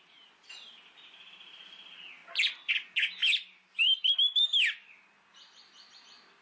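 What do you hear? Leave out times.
Orange-headed thrush singing: loud phrases of rapid, high, clear notes and slurred whistles.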